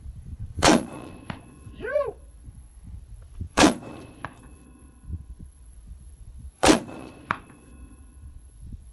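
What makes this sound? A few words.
rifle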